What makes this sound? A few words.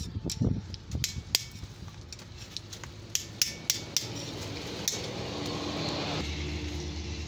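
bottle jack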